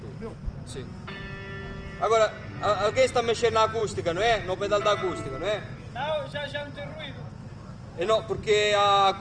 soundcheck in Trás-os-Montes
Portugal, 27 August 2010